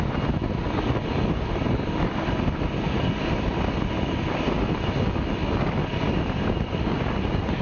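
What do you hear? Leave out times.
Steady rumble of a passenger train running on the rails, heard through wind buffeting a microphone held out of the coach window.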